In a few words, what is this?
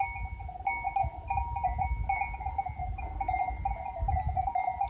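sheep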